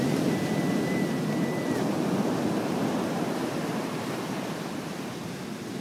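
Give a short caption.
Ocean surf breaking and washing up a sandy beach: a steady hiss of waves.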